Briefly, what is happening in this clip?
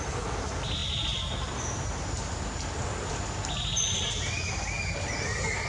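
Outdoor forest ambience.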